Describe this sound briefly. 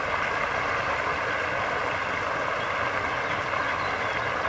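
Stream water pouring over a low weir, a steady, even rush of water.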